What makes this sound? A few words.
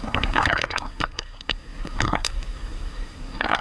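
water splashing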